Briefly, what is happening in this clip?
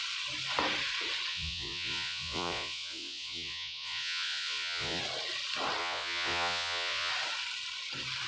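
Mutton pieces sizzling as they fry in spice powder in a nonstick wok, with the spatula stirring and scraping against the pan.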